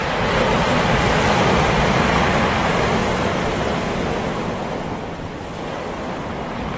南興村, Dawu Township - Sound of the waves
Sound of the waves, The weather is very hot
Zoom H2n MS +XY